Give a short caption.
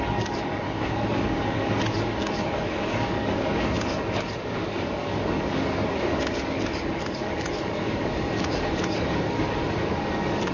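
Oigawa Railway Ikawa Line passenger train, pushed by its Abt rack-and-pinion electric locomotive, running across a bridge on the climb toward Nagashima Dam. A steady rolling rumble with a faint high whine and irregular wheel clicks grows slightly louder as the train comes nearer.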